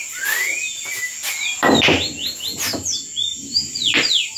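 A sinuca shot: a sharp double clack of cue and balls about two seconds in, and another ball click a little after four seconds. Birds chirp throughout in the background.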